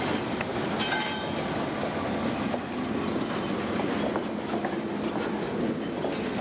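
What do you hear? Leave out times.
Freight train of flatcars rolling past at close range.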